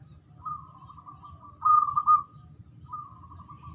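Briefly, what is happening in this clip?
Zebra dove (perkutut) cooing.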